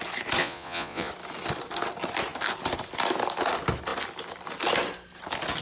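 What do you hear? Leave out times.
Cardboard toy box being torn open by hand: a run of irregular rips and crinkles of the paperboard and its packaging.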